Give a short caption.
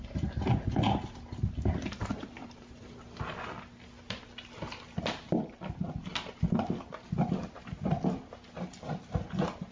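Great Dane puppy chewing a raw deer shank: irregular crunches and cracks of teeth on bone and meat.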